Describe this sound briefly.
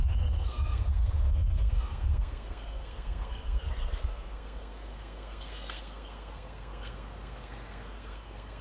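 Forest background of scattered short, high chirps from small birds.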